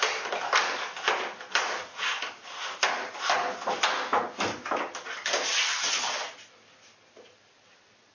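Stiff clear plastic clamshell packaging crackling and snapping irregularly as it is pulled apart and a rubber-overmolded rifle stock is slid out of it. The handling stops about six and a half seconds in.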